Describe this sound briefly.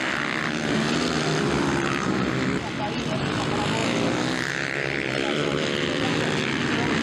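Several dirt bike engines running at race speed, rising and falling as the riders accelerate and back off, with a commentator's voice over them.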